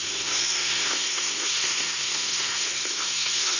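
Onions and chopped tomatoes sizzling steadily in hot oil in a pressure cooker, being sautéed and stirred with a spoon, with a few faint ticks of the spoon against the pan.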